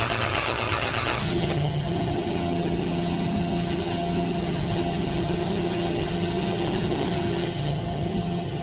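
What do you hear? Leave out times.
A Toyota Supra's turbocharged 2JZ straight-six engine is started.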